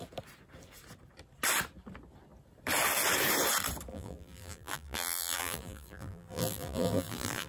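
Knife blade slicing through a sheet of printed paper, making several hissing, zipping cuts: a short one a little over a second in, a longer one about a second after it, then more near the end. It is a paper-cutting sharpness test on an edge freshly stropped on a leather belt.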